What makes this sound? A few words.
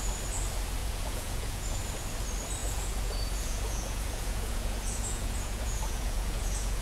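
birds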